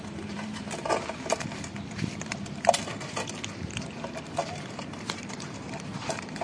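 Several cats crunching dry kibble from a shared dish: a scatter of irregular crisp clicks and crunches.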